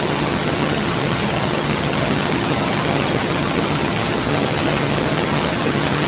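Loud, steady rushing of water from Niagara Falls and the fast river below it, an even noise without breaks.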